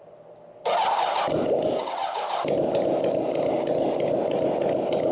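The 1983 Kawasaki GPZ1100's air-cooled inline four-cylinder engine fires up suddenly about half a second in and keeps running. It is a second start of this freshly revived, once-seized engine.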